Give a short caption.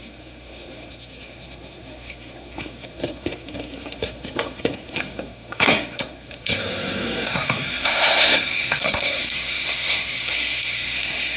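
Small clicks and taps of handling.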